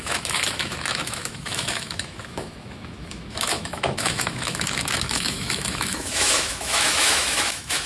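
Clear plastic bag of cereal crinkling as it is handled and laid into a vacuum sealer, with a few light clicks and knocks as the sealer's lid is closed.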